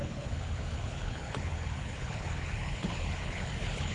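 Steady roadside background noise, mostly a low rumble of traffic. Two faint ticks come about a second and a half apart in the middle.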